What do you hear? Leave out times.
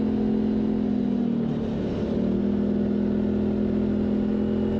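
CFMoto CForce 1000 ATV's V-twin engine running through an Akrapovic exhaust, held at steady revs.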